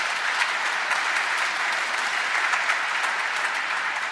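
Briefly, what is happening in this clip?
Congregation applauding.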